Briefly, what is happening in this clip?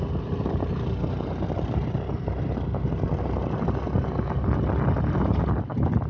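Motorcycle riding on a winding road: steady engine running and wind rush on the microphone.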